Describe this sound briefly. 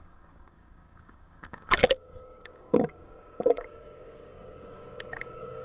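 Sea water splashing and sloshing over a camera at the surface.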